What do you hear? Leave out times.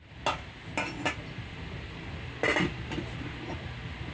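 A stainless steel bowl being handled: a few scattered light metallic clinks and knocks.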